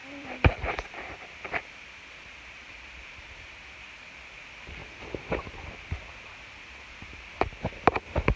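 Scattered knocks and bumps from a phone being handled close to its microphone, a few near the start and a quick cluster near the end, over a steady background hiss.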